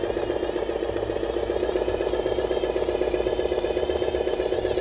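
Remote-control model truck's diesel-style engine sound running steadily with a fast, even chugging pulse. A short sharp click comes right at the start.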